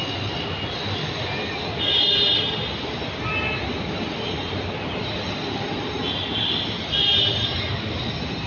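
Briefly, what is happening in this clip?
Steady outdoor urban background noise.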